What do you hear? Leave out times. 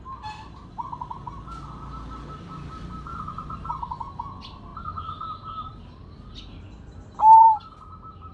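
Zebra doves (Sumbawa perkutut) cooing.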